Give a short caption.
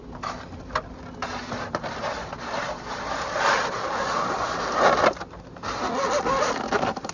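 Cardboard box being handled: flaps opened and rubbed, with rustling, scraping and scattered light knocks.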